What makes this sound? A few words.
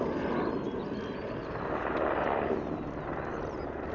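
helicopter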